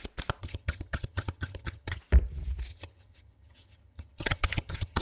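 A deck of oracle cards being shuffled in the hands, making a rapid patter of card flicks. About two and a half seconds in there is a single low thump, and after a short pause the shuffling starts again.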